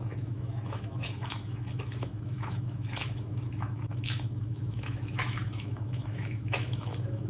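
Close-up chewing and wet mouth sounds of someone eating curried rice and chicken by hand: irregular sharp wet clicks and squelches as the mouthfuls are chewed.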